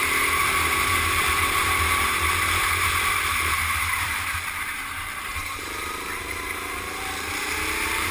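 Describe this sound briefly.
Rental go-kart engine running hard.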